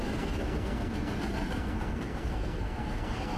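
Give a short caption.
BNSF double-stack intermodal freight train passing at speed: a steady loud rumble and rattle of well-car wheels on the rails.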